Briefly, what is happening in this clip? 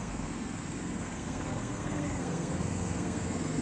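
Steady road traffic.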